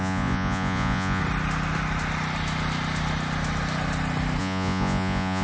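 Champion 200929 portable generator's gasoline engine running at a steady speed with an even drone, just after a remote start.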